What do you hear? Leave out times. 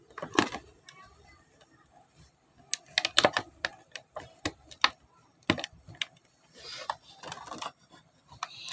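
Hands prying open a toy's plastic blister pack on its cardboard card: scattered sharp cracks and clicks of stiff plastic.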